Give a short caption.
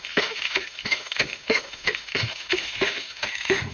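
Water from a hand-operated well pump, the handle being worked, splashing onto the ground and into a man's cupped hands as he washes his face.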